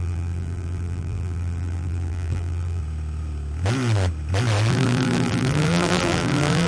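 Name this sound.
motorcycle engine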